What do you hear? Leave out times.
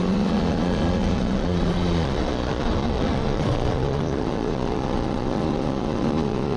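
MGB race car's 1.8-litre B-series four-cylinder engine at racing revs, heard from inside the car.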